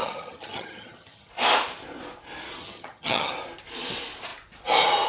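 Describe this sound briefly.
A man breathing hard after a set of burpees.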